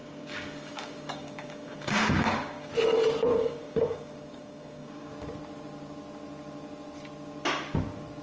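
Plastic blender jar being lifted and handled after blending a shake: a few hollow clunks and knocks about two, three and four seconds in and again near the end, over a faint steady hum.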